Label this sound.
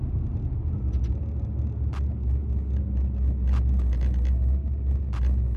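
car engine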